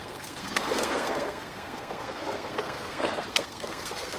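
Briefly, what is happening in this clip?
Small waves on a calm sea lapping and splashing at the water's edge.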